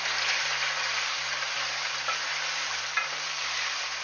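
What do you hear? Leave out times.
Cubes of tofu tipped into hot oil in a nonstick pot: a loud sizzle starts at once as they hit the oil and carries on as steady frying while they are stirred with a wooden spatula.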